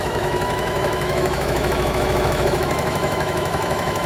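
Singer electric sewing machine running steadily, stitching a coiled fabric-strip rug: a fast, even needle rhythm under a steady motor whine.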